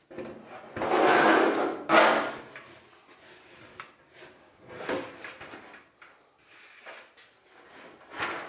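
Metal dryer drum scraping and bumping against the sides of the dryer cabinet as it is lowered into place. A long loud scrape comes about half a second in, then a few lighter knocks and rubs.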